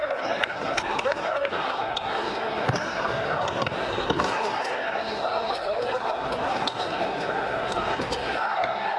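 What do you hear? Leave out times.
Live court sound of a basketball game in a gym: a basketball bouncing on the hardwood floor with sharp knocks, under many voices talking and shouting around the court, echoing in the hall.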